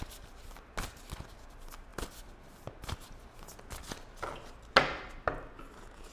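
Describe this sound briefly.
Tarot cards handled on a wooden table: irregular taps and flicks of the cards as the deck is worked.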